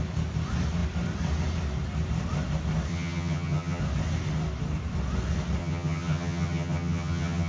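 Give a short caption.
Several vintage pre-war racing car engines running at low revs as the cars drive off one after another, a loud, continuous low engine sound that swells and shifts as each car passes.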